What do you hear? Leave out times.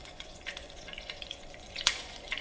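Batter sizzling in the hot, ghee-greased cups of an appe pan as it is spooned in, with a few sharp clicks of the spoon against the pan.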